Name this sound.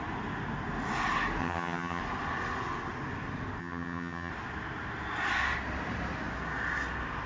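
traffic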